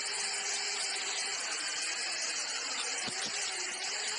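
Electric drill motor running steadily with a constant whine, turning the spindle of a homemade lathe drilling attachment while its twist drill bores into a metal workpiece.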